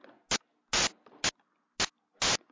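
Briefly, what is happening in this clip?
Rubber loom bands and a plastic hook snapping and clicking against the pins of a Rainbow Loom as the bands are hooked forward.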